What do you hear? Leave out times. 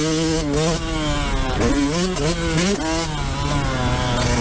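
Yamaha YZ125's 125cc two-stroke single-cylinder engine ridden hard, its pitch climbing and falling over and over with the throttle.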